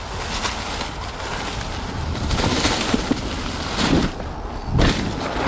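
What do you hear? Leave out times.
Mountain bike tyres rolling and crunching through deep dry leaf litter on a trail.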